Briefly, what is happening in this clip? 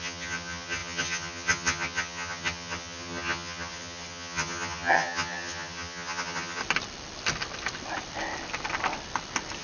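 Scattered clicks, rattles and rustles of gear being handled and rummaged through by hand in a search for a lost item.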